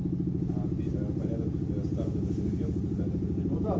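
A low mechanical drone with a fast, even pulse, like a small motor running, with faint talk over it.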